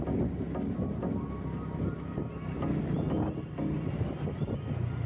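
Motorcycle riding along a road, its engine running steadily under wind buffeting the microphone.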